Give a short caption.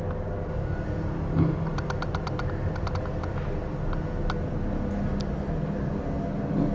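Mitsubishi traction elevator car riding upward: a steady low hum of the car in motion.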